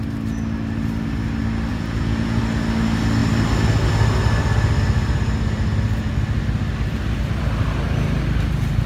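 A motor vehicle passing by: a steady engine and road noise that swells to its loudest around the middle and eases off toward the end.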